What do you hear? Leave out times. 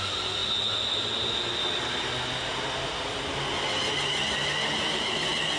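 Class 350 Desiro electric multiple unit pulling away, its traction motors whining and slowly rising in pitch as it accelerates, over the rumble of its wheels on the rails.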